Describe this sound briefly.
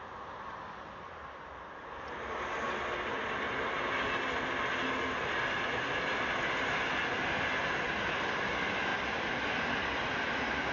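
High-speed electric trains running past at speed.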